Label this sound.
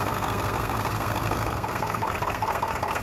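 diesel engine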